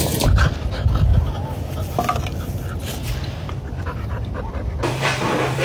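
A dog panting, with a few short knocks. In the last second or so it gives way to a steady low hum.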